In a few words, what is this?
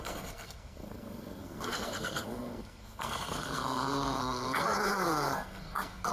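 dog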